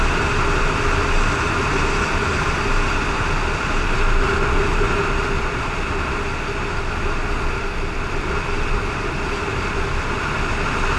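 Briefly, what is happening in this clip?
Motorcycle riding at a steady cruise, heard from the rider's helmet.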